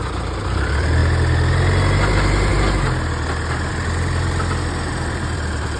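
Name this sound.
backhoe engine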